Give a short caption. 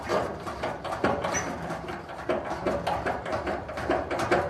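Hand screwdriver working screws out of a dryer's sheet-metal heating element housing: continual scraping and clicking of metal on metal, with a few sharper knocks.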